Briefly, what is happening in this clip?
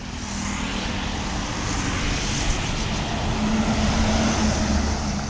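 Luxury coach's diesel engine and tyres approaching and passing close by.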